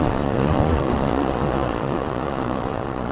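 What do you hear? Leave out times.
Sea waves breaking among rocks on a rocky shore.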